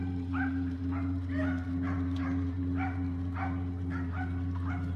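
A dog barking repeatedly, about ten short barks a bit under two a second, over a steady low engine drone.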